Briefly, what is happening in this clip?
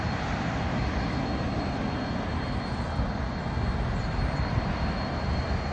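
Diesel locomotives at the head of an approaching freight train running with a steady low drone.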